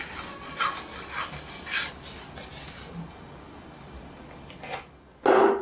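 A fine rasp grater scraping over a topping in a run of quick strokes, several of them louder. About five seconds in comes a sharp clink of a plate set down on a hard surface, the loudest sound, then a smaller second knock.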